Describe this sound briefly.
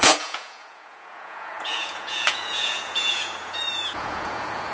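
A single sharp shot from a .357 big bore air rifle.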